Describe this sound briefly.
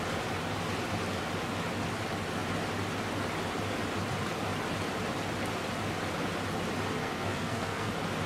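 Steady hiss of rain falling on the river and the water washing past a slow-moving river cruise boat.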